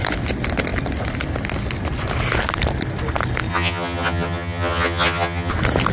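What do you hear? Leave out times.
Sulphur-crested cockatoos cracking sunflower seeds and rummaging with their beaks through a tub of seed mix close by: a dense, continuous crackle of small clicks and husk crunches.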